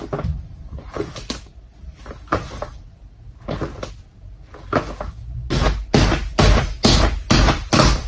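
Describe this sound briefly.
Footfalls of Nike Alphafly 2 running shoes landing on a wooden floor as the wearer hops in place.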